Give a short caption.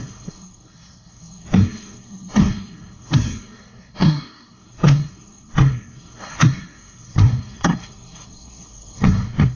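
Repeated hammer blows on the steel split lock ring of a Dayton-style truck wheel as it is driven down under the rim's lip.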